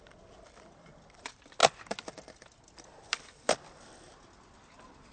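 Skateboard on concrete: a few sharp wooden clacks of the deck and wheels hitting the ground, the loudest about one and a half seconds in, followed by two more a little before three and a half seconds in.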